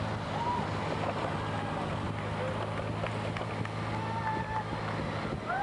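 Motorcycle engine running steadily at low speed, a constant low hum, under a steady hiss of tyres on a wet road and wind.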